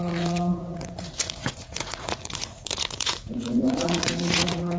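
Plastic and paper packaging crinkling and rustling in irregular crackles as banknotes are taken out of it by hand, loudest near the end, over a steady low hum.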